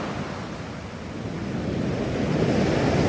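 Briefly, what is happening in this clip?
Ocean surf: waves washing in and drawing back.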